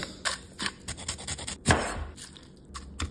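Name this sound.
knife chopping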